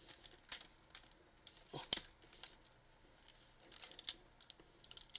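Parts of a Transformers MP-10 Optimus Prime toy figure clicking and tapping as they are handled, pushed and latched into place by hand, with a louder click about two seconds in.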